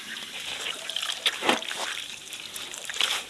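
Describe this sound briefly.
Cloudy liquid poured in a steady stream through a cloth strainer into a large metal pot, splashing into the liquid already there.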